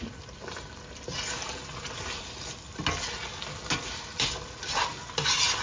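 A metal spoon stirs chicken and red curry paste in a stainless steel pot, scraping and knocking against the pot several times in the second half. The food sizzles over medium heat.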